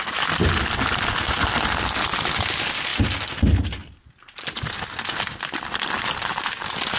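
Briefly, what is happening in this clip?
Dry straw and branches rustling and crackling as they are brushed and handled, in two long stretches.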